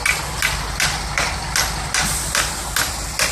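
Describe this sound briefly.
Hammer blows nailing a starling birdhouse to a tree trunk.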